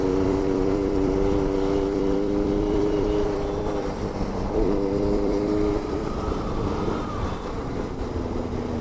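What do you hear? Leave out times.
KTM Duke 200's single-cylinder engine running as the bike rides along, over a heavy low rush of wind on the microphone.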